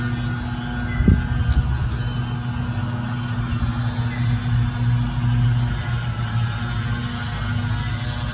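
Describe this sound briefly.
Steady low hum made of several even tones, unchanging throughout.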